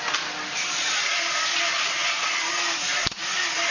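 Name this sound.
nail gun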